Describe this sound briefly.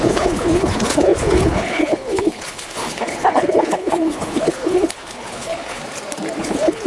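Pigeons cooing.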